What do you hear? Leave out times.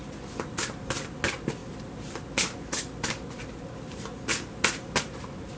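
Tarot deck being shuffled by hand.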